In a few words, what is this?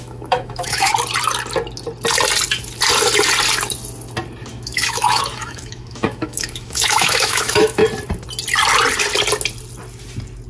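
pouring water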